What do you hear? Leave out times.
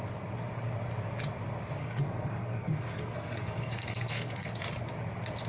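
Trading cards and foil packs handled by hand: scattered light clicks.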